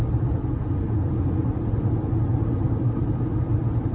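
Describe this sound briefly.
Steady low rumble of a car's tyres and engine heard inside the cabin while cruising on a highway.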